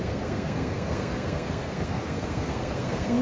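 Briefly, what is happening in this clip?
Rough surf breaking and washing onto a sandy beach: a steady rush of waves.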